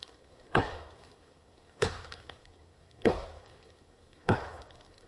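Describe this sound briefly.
Condor Pack Golok chopping into a thin standing tree.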